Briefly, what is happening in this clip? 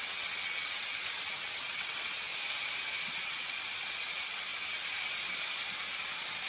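Electric drive motors and gears of a toy four-wheel-drive remote-control rock crawler whining steadily.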